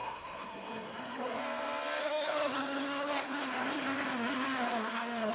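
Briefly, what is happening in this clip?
Rally car engines at full stage pace. The first engine fades briefly.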